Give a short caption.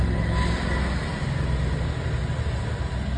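Handheld butane gas torch burning steadily as its flame heats the top of a motorcycle rear monoshock, a steady low rushing noise.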